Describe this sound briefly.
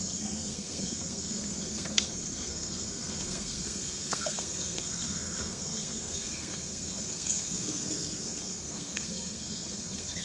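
Steady high-pitched drone of insects, with a few sharp clicks standing out.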